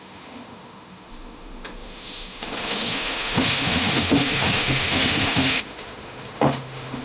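Shower water spraying hard for about three seconds, building up over a second before it and cutting off suddenly; a single knock follows a second later.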